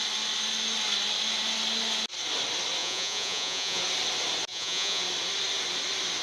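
Small electric blender running at full speed, grinding blanched spinach with green chillies, ginger, garlic, coriander and cumin into a paste. The motor cuts out for an instant twice and starts again.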